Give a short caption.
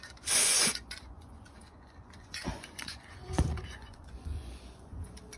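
Aerosol can of WD-40 dry PTFE lubricant sprayed in several short hissing bursts.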